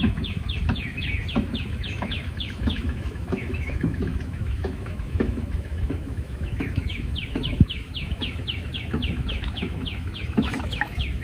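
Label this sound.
bird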